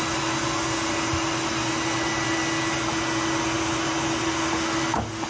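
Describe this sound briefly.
Shop vac starting up and running steadily.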